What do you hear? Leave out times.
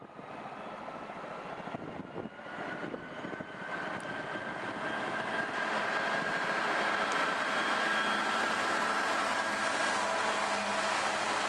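Class 66 diesel-electric freight locomotive, with its two-stroke V12 diesel, passing close at speed with a train of loaded ballast wagons.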